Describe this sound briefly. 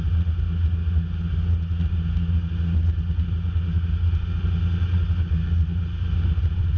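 Snowmobile engine running close to the microphone.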